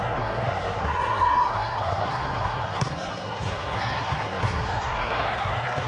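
Indoor volleyball game in a gym hall: balls being hit and bouncing on the court amid a steady clatter and echoing voices, with one sharper thump about two and a half seconds in.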